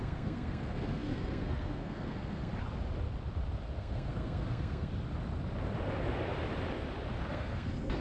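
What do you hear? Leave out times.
Wind buffeting an action camera's microphone during a snowboard run.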